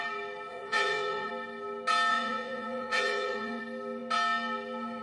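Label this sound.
church bell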